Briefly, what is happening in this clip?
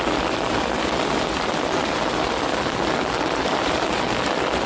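Heavy rain pouring steadily, a dense, even patter of many drops.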